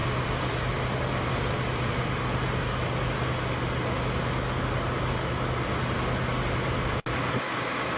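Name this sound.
engine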